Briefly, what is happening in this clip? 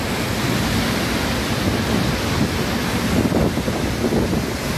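Heavy waterfall in spate, swollen by heavy rain, pouring down a rock face: a steady, loud rush of water, with wind buffeting the microphone.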